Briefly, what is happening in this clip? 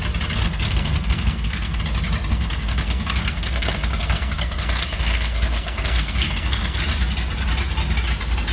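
Bored-out Chevrolet 292 inline-six with a mild cam idling steadily and loudly.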